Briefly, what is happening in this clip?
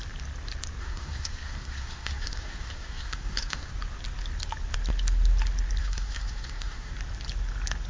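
An egg frying in a pan, recorded close up.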